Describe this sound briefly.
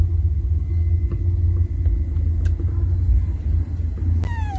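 Newborn kittens mewing in short, high squeaks while nursing.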